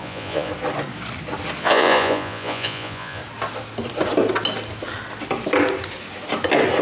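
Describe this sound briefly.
Scattered metal clanks and knocks as an engine mount and its metal bracket are set into place on the engine and its bolts are started by hand.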